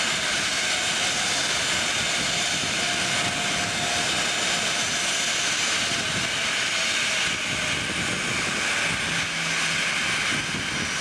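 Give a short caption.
Boeing 737 jet airliner taxiing toward the listener, its two jet engines running at low taxi power with a steady rush.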